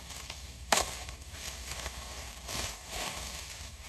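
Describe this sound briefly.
Plastic bubble wrap crinkling and rustling as it is pulled open around a package.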